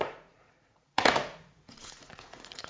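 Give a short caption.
Hard plastic graded-comic slabs being handled.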